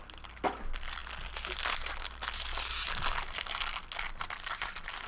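Shiny silver foil wrapping crinkling as hands unwrap it from a trading card. The crackles come in irregular handfuls and are loudest about one and a half and two and a half seconds in.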